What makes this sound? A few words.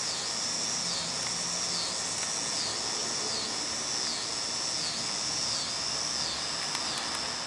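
cicada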